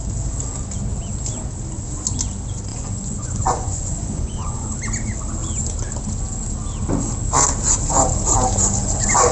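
Farmyard poultry calling: faint, high little peeps in the first half, then a run of about seven short calls from about seven and a half seconds in until near the end.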